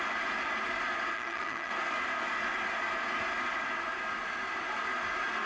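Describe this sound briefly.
Steady, loud hiss of steam escaping from a standing LMS Stanier Black Five steam locomotive.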